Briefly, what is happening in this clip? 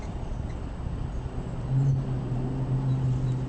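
Motor vehicle engine nearby: a low rumble.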